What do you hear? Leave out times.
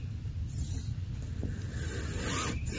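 Radio-controlled crawler truck driving over leaf litter and tree roots.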